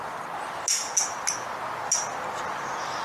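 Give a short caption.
Sharp metal clicks and clinks of a serpentine-belt idler pulley and its bolt being handled and set against the idler mount by hand, about ten separate clicks in small clusters.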